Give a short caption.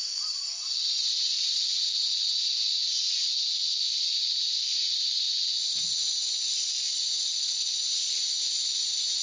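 Rainforest insect chorus: a dense, steady high-pitched shrilling of many insects holding constant pitches.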